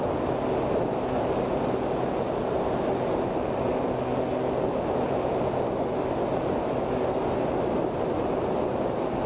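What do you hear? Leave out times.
Steady wind rush on the microphone of a camera carried by a Bixler 3 foam RC plane in cruising flight. Under it is a faint, low, steady hum from the plane's brushless electric motor and 10x7 propeller.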